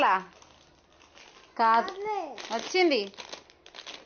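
A high-pitched voice in three short phrases with gliding pitch, and faint crinkling sounds in the gaps between them.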